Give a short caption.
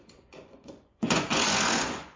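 Handheld power tool run in two bursts.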